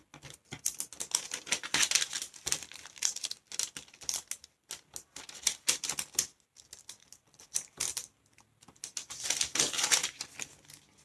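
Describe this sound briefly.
Thin kite paper being folded and creased by hand: irregular crinkling and rustling with short clicks and taps as fingers press and run along the folds.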